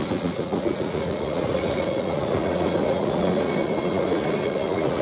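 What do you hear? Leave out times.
Loaded ethanol tank cars of a freight train rolling past at close range: a steady, loud rumble of steel wheels on rail, with the clickety-clack of wheels over rail joints.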